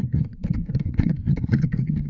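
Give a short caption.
Underwater sound picked up through an action camera's housing: a low, steady water rumble with many rapid, irregular crackles and clicks.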